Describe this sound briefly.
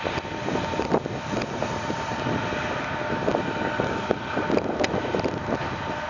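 DRS Class 68 diesel-electric locomotive 68008, with its Caterpillar V16 engine, running as it approaches. A steady whine sits over the engine rumble, with scattered sharp clicks.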